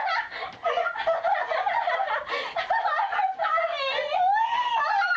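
Two girls laughing and shrieking in high, wavering voices, overlapping without a break.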